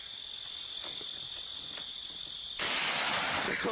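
A single pump-action shotgun blast about three quarters of the way in, sudden and loud with a short noisy tail, followed by laughter. A steady high-pitched insect trill runs underneath.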